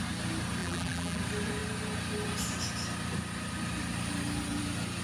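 Water pump serving a fishing pond, running with a loud, steady drone.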